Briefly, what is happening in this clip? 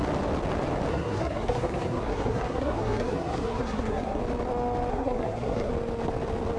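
Sport motorcycle engine running at a steady highway cruise under heavy wind rush.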